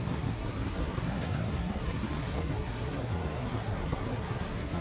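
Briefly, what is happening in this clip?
Wind rushing over the microphone of a paramotor in flight: a steady, low rushing noise with no breaks.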